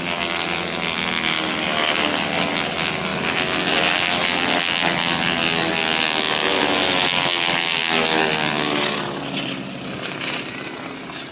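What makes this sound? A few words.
airplane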